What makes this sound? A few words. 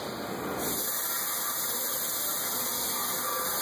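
hiss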